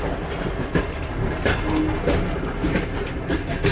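Passenger train running, heard from inside a carriage: a steady low rumble with scattered clicks and rattles.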